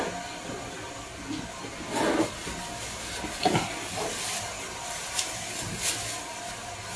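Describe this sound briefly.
Soft, scattered clicks and rustles of a plastic-gloved hand handling food over a steady background hiss.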